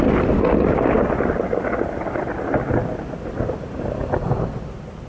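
Thunder: a sharp crack at the start, then crackling, rolling rumbles that fade away over about five seconds.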